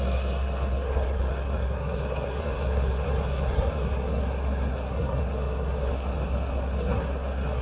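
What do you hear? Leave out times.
Bobcat T590 compact track loader's diesel engine running steadily at a distance as the machine works and turns.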